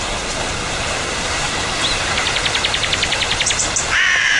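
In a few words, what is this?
crow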